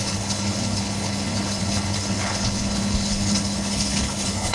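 Venison loin and a slice of bread searing in oil on a very hot flat-top griddle, a steady light sizzle. A single sharp knock near the end.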